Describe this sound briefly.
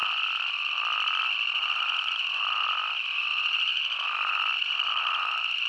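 Spadefoot toads calling in a dense chorus.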